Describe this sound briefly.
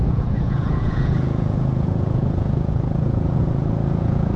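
Racing kart engine running at full race pace, heard onboard from the driver's helmet. Its pitch rises and falls with speed through the corners.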